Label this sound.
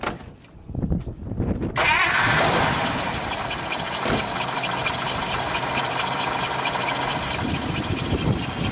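car engine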